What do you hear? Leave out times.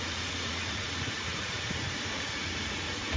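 Steady background hiss with a low hum.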